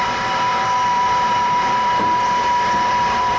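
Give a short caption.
Tesla-type disc sand pump and its 18.5 kW electric drive running steadily under test: an even, loud machine noise with a constant high whine.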